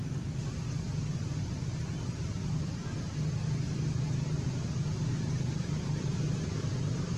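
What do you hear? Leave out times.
Steady outdoor background rumble and hiss.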